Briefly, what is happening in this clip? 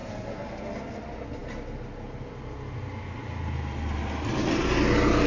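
Motor vehicle engines running and passing.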